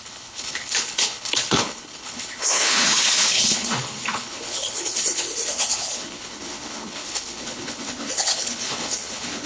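A few sharp clicks, then a bathroom tap runs briefly about two and a half seconds in, followed by the scrubbing of a toothbrush on teeth. Water runs again briefly near the end.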